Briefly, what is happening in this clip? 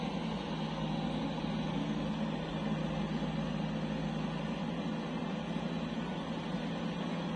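JCB 3DX backhoe loader's diesel engine running at work, a steady, unchanging drone throughout.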